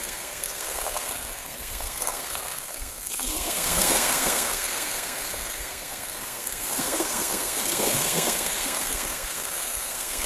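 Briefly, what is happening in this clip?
Small sea waves lapping and washing up a sandy beach, a steady wash that swells and fades.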